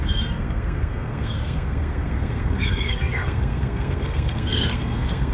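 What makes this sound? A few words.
bird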